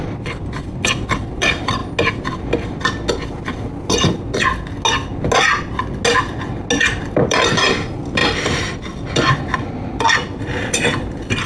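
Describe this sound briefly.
A fork stirring and scraping a mix of panko crumbs and crushed potato chips on a flat plate, with quick irregular clicks of the fork against the plate.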